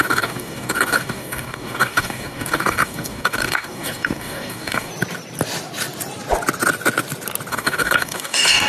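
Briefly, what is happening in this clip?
Large chef's knife cutting and paring a fresh pineapple on a wooden board: repeated crunching, scraping cuts through the tough rind and juicy flesh, with sharp clicks as the blade meets the board.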